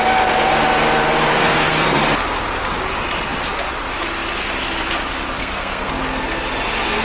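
Street traffic: vehicle engines running close by. The nearer engine's steady note stops abruptly a little under two and a half seconds in, leaving a steady traffic rumble.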